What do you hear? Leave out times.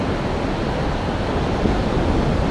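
Surf breaking and washing up a sandy beach: a steady rushing wash of waves.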